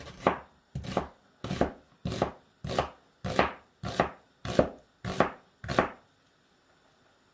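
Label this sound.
knife chopping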